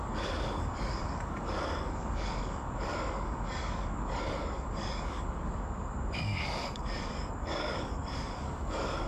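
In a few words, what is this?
breathing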